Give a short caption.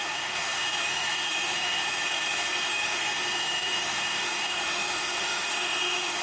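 Hot air gun running steadily, a fan whine over a rush of air, as it heat-shrinks a freshly glued separator membrane tight across the cell plate.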